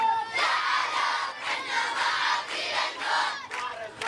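A large crowd of men and boys chanting loudly in unison and clapping along, answering a single lead chanter, whose voice is heard at the start and again near the end.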